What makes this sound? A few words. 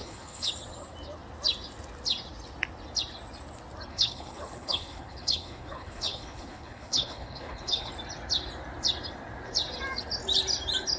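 bird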